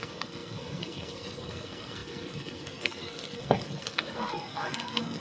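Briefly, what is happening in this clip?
A metal spatula scraping and clanking against a wok as fried rice is stir-fried. A few sharp knocks stand out.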